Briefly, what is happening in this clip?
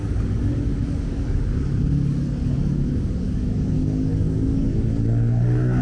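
Steady road traffic, engines running.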